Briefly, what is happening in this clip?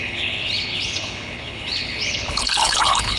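Birds chirping.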